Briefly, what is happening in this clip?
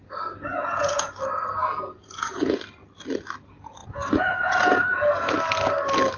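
Close-up crunching and chewing of a crisp topping from bánh tráng trộn (rice-paper salad), with repeated crackly bites.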